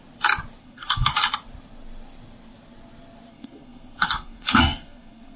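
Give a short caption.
Computer keyboard keystrokes: scattered single presses and quick short clusters of key clicks as shortcuts are typed, over a faint steady low hum.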